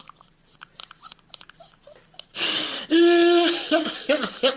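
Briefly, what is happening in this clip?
Men laughing hard.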